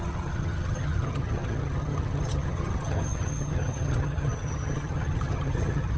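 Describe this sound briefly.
Honda Gold Wing GL1500's flat-six engine running at low speed in stop-and-go traffic, a steady low rumble.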